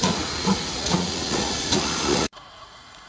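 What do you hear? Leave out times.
Steam locomotive working.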